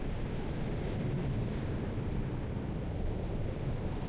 Train arriving at Khotkovo station around 18.30 10 Oct 2021